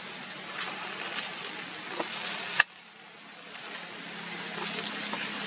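A steady low motor hum under outdoor background noise, broken by a sharp click a little under three seconds in, after which the sound drops away and gradually comes back.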